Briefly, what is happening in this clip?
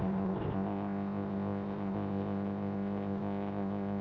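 Motorcycle engine running under way, holding a steady pitch at cruising speed, falling away as the bike slows and climbing again as it accelerates. The pitch jumps abruptly a few times where separate recordings are joined.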